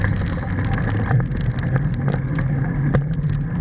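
Traffic on the adjacent road running as a steady low hum, mixed with the rumble of the ride along the paved path and frequent sharp clicks and rattles, typical of a handlebar-mounted camera jolting over bumps.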